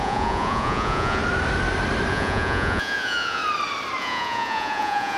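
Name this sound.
police siren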